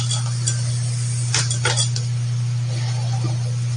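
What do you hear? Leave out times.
A few faint clicks and small taps as the round wick of a center draft oil lamp is lit with a lighter, over a steady low hum.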